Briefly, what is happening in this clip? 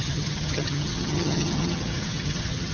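Food sizzling and frying on a hot pan or grill.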